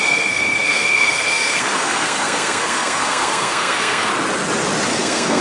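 Dassault Rafale M's twin M88 jet engines at full power on the carrier catapult: a steady high-pitched whine that gives way about one and a half seconds in to a loud rushing jet noise as the fighter is catapulted down the deck.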